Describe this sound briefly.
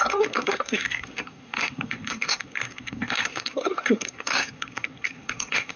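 A metal spoon clinking and tapping against a ceramic bowl and plastic food containers as food is scooped into the bowl. The taps come at irregular intervals.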